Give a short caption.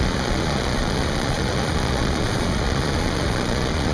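River water pouring steadily over a low dam into churning whitewater below, a constant even rush.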